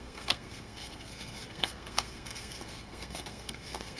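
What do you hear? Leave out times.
Handmade kraft-cardstock greeting cards being laid down one by one onto a cutting mat and onto each other: quiet paper rustling and sliding.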